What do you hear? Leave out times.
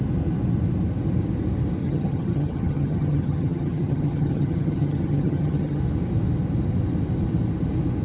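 Jet airliner cabin noise in flight: steady engine and airflow rumble heard inside the cabin, with a few faint steady tones above it.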